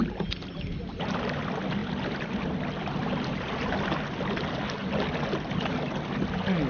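Water swishing and trickling around a kayak, starting abruptly about a second in and going on steadily, with a faint click just before.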